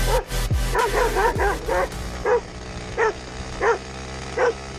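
A dog barking repeatedly, about one short bark every second or less, alongside a moped. Under the barks the moped's engine runs steadily.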